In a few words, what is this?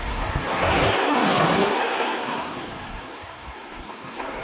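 ocean waves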